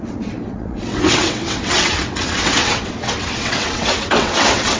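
Parchment paper rustling and crinkling in irregular bursts as a baked pizza on a baking tray is pulled out of the oven and set on the stovetop, starting about a second in. Two sharper knocks come near the end.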